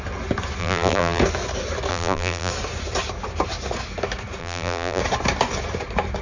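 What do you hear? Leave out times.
Hands handling and opening a cardboard retail box on a stone countertop: scattered sharp taps and clicks.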